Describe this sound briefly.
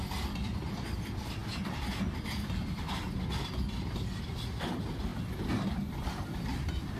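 Freight train of hopper wagons rolling past close by: a steady rumble of steel wheels on rail, with irregular clicks and clanks as the wheels and bogies pass over the track.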